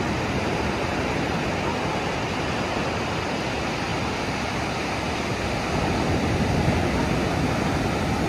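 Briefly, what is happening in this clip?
Ocean surf breaking and washing up the beach in a steady rush, swelling louder several times as waves come in.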